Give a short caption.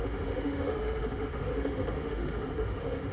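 White Peerless VS1 vintage sewing machine running steadily while its friction-driven bobbin winder, pressed against the hand wheel, winds thread onto the bobbin. It makes an even, unbroken mechanical running sound.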